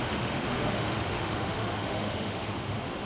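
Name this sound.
steam train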